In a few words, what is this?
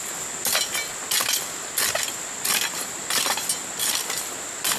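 knocking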